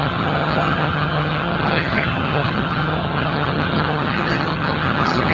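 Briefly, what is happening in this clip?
Loud, steady street traffic noise with indistinct voices mixed in.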